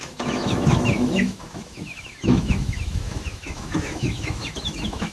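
Young chickens, about seven weeks old, calling inside the coop with many short, high peeps in quick succession.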